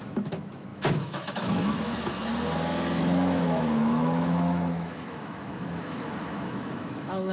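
A car door shutting about half a second in, then a minicab's engine pulling away, loud for about three seconds before it drops off.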